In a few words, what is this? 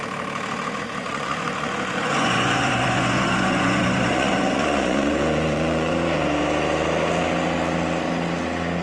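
diesel truck engine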